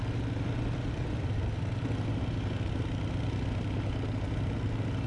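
Honda FourTrax Recon ATV's single-cylinder four-stroke engine running steadily at low speed while the quad rolls over gravel.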